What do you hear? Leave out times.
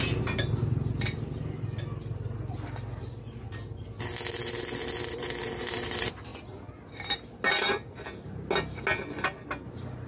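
Loose steel pieces clinking and knocking against a steel beam as they are set in place by hand.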